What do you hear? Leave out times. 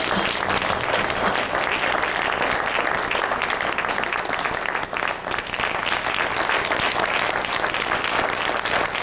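Audience applauding.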